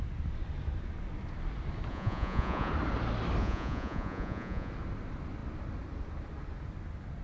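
A vehicle passing, its noise swelling to a peak about two and a half to three and a half seconds in and fading, over a steady low rumble of wind on the microphone.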